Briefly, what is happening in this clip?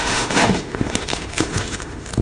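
Light, irregular rustling and scratching as the black insole is worked out of an Adidas Ultraboost 3.0 knit sneaker, with the shoe and tissue paper in its box crinkling under the hands.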